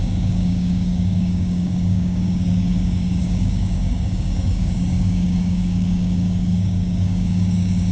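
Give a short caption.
Avalon Beyond Nova gravity-feed spray gun hissing steadily as it sprays paint, over a steady low hum from the spray booth.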